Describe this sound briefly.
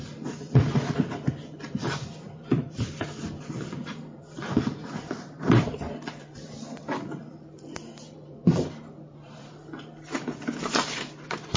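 Packaging being handled while a router is unboxed: irregular rustling and scraping of cardboard and plastic with a few sharper knocks as parts are set down.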